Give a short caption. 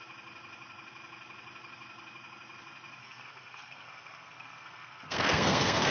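A motorcycle engine idling steadily.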